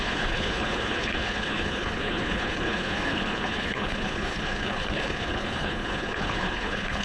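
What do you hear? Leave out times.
Honda scooter engine running steadily at riding speed, with wind rumbling over the handlebar-mounted microphone.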